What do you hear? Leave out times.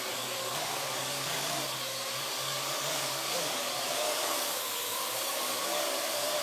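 Parrot AR.Drone quadcopter's four electric motors and propellers whining as it lifts off the floor and hovers, the pitch wavering up and down as the motor speeds adjust.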